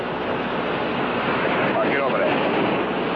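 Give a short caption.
A steady engine drone at one unchanging pitch.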